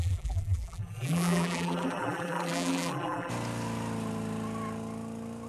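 A car engine revving as the car pulls away. Its pitch climbs about a second in, then holds steady while the sound slowly fades as the car drives off.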